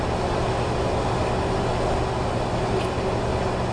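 Steady, loud machine hum and rumble of background equipment, with one light click about three seconds in.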